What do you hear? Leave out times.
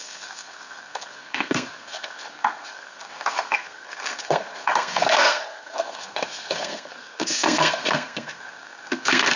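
Hands opening and handling a smartphone's cardboard box: scattered slides, taps and rustles of card, as the phone is lifted out of its tray and set down on a hard tabletop.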